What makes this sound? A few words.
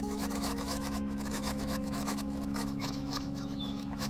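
grater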